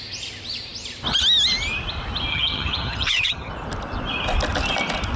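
Small songbirds chirping: a run of short repeated chirps, then after about a second and a half a steady outdoor hiss cuts in, with warbling bird calls and a series of quick repeated notes over it.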